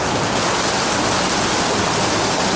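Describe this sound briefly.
Steady, heavy rain: a dense, even hiss of falling drops.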